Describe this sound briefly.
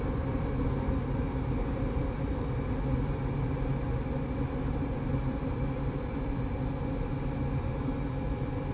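Furnace running.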